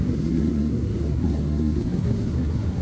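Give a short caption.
Motor scooter's small engine running steadily under loud, low wind rumble on the microphone while riding along in traffic.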